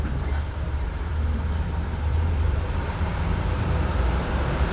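A steady low rumble of background noise, with no speech, in a pause of the meeting.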